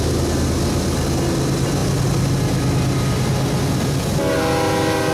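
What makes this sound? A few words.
train horn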